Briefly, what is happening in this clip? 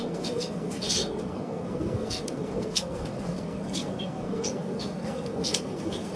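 Paper prints and cards being handled and shuffled on a desk, with scattered crisp rustles, flicks and snips of scissors cutting paper over a steady low background hum.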